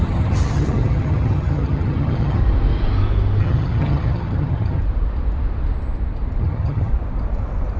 中山區大佳里, Taipei City - Aircraft flying through
Aircraft flying through
Please turn up the volume a little.
Binaural recordings, Zoom 4n+ Soundman OKM II